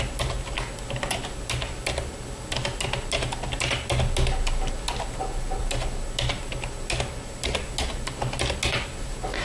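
Typing on a computer keyboard: an irregular run of keystroke clicks as an email address is entered, over a steady low hum.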